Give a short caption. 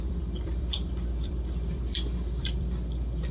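A person chewing a mouthful of cucumber and seaweed cold soup with the mouth closed.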